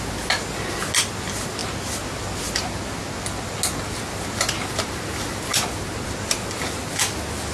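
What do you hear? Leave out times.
About a dozen small sharp clicks at uneven intervals.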